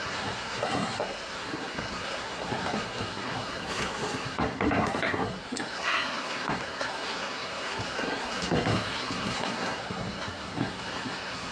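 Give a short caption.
Goats nosing and rummaging in a black rubber feed bucket: irregular knocks, scrapes and clatter as their muzzles and horns bump the bucket.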